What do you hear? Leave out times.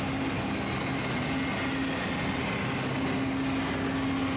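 Steady machinery drone in an aircraft hangar: a constant low hum over a broad running noise, with no change in level.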